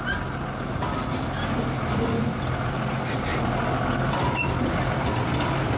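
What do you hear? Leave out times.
Diesel engine of a Tata heavy truck running as it manoeuvres at low speed.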